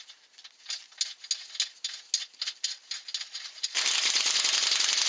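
Light, quick clicking of metal on metal, about four clicks a second, as a subframe mounting bolt is worked in. Then a power wrench on a long socket extension runs the bolt in, loud and even, for almost two seconds before stopping.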